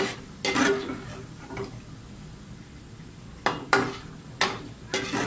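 A wire-mesh strainer knocks and scrapes against a metal frying pan as fried banana slices are scooped out of the oil. There are about seven sharp clanks, grouped in the first second and again in the last two seconds, each with a brief metallic ring, over a faint frying sizzle.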